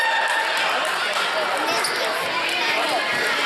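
Basketball dribbled on a hardwood gym floor, a few low bounces heard under many voices talking and calling out in the gym.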